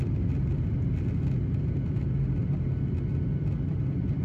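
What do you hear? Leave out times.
Jet airliner engines at takeoff power, heard inside the cabin over the wing: a loud, steady low rumble with a faint high whine, running through the takeoff roll, the liftoff and into the climb.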